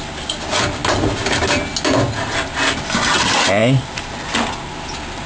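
Clicks, knocks and a short scrape of metal and plastic as the hard-drive bracket of a Compaq Presario SR5010NX desktop is unclipped and pulled up out of the case, with the longest scrape about three seconds in.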